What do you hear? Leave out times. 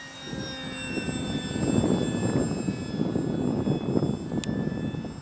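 Electric brushless motor and propeller of an RC bush plane in flight, a whine of several steady high tones.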